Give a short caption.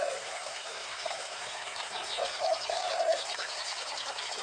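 Stream water rushing over rocks, a steady hiss.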